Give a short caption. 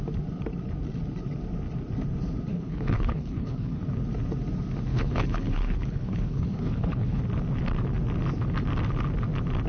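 Wind rushing over an action camera's microphone during a group road-bike ride.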